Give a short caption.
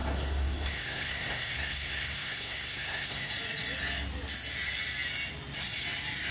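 Handheld angle grinder grinding a square-tube steel frame.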